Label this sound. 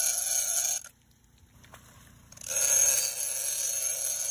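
fishing reel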